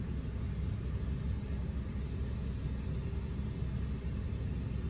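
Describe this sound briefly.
Steady low rumble inside a car cabin, with a few faint brief clicks.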